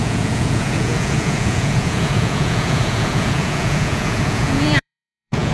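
Steady rushing noise of a large waterfall pouring over a cliff into its gorge, heard from the top. The sound cuts out completely for about half a second near the end.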